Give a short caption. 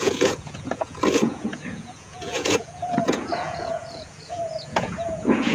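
Green bananas being cut and snapped off a bunch with a hand blade.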